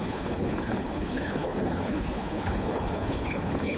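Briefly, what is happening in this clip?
Running noise of a JR East 115 series electric train at speed, heard inside the passenger car: a steady rumble of wheels on the rails.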